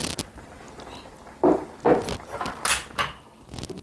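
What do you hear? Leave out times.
Metal ladle, chopsticks and tableware clinking and knocking against a brass soup pot and ceramic bowls.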